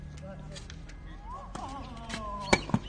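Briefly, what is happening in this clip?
A tennis racket striking the ball on a forehand return.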